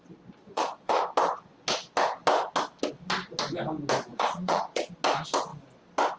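Percussive massage (tapotement): the masseuse's hands strike the person's clothed back and shoulders in brisk slapping strokes, starting about half a second in and repeating about three times a second.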